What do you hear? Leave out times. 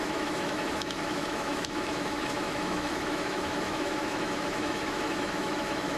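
Metalworking machine tool running steadily: a constant drone with a steady whine on top.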